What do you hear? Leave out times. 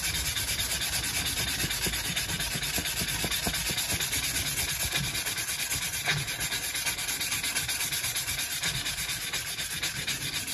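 Sandpaper rubbed back and forth by hand over the rusty metal face of a small anvil, a steady scratchy hiss that removes the rust coating.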